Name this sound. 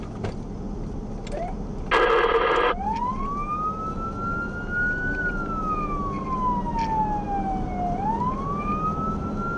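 siren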